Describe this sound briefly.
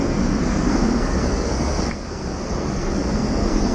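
Jet airliner engines running loudly across several spliced shots, the sound changing abruptly at each cut: a four-engined Boeing 747 freighter on its landing roll, a three-engined McDonnell Douglas MD-11 climbing after takeoff, and a Boeing 747 on approach.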